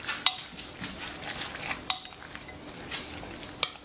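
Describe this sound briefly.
A fork stirring a thick creamy dip of mayonnaise, sour cream, corn and shredded cheese in a glass mixing bowl: a soft stirring noise with a few sharp, irregular clinks of the fork against the glass.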